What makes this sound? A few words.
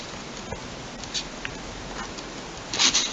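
kitten paws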